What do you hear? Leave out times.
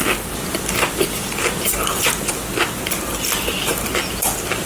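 Close-up crunching and chewing of a mouthful of Dorito nacho chips loaded with toppings.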